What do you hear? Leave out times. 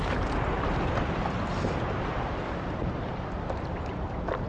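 Sea water lapping and slapping against a surfboard, with wind on the microphone.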